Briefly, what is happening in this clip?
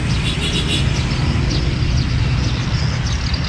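Steady low rumble of city traffic, with scattered short high chirps of small birds over it.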